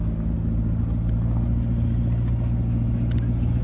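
A car driving along a road, heard from inside the cabin: a steady engine hum with road noise, holding an even pitch.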